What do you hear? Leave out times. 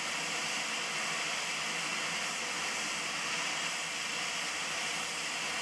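Dornier 228's twin Garrett TPE331 turboprop engines running, a steady high whine over a broad rush of noise.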